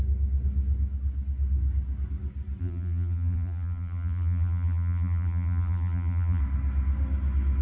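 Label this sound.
freight train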